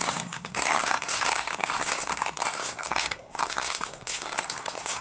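A foil blind-bag pouch crinkling and crackling as it is squeezed and tugged with hands and teeth in an effort to tear it open, with a short pause about three and a half seconds in.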